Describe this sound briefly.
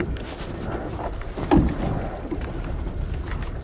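Choppy sea washing against a small fibreglass boat's hull, with wind on the microphone.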